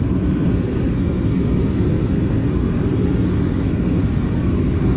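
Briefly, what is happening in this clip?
Steady cabin noise inside a Boeing 737-700 descending on approach: an even, deep rumble of airflow and the CFM56-7B engines, with no change in level.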